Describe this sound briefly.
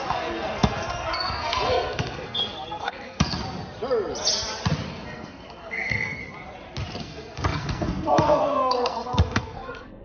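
Volleyball rally in a large sports hall: players shouting calls to each other, with repeated short thuds of the ball being struck.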